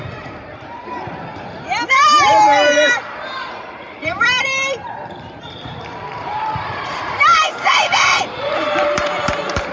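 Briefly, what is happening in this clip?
Players and spectators calling out and cheering in a big gym.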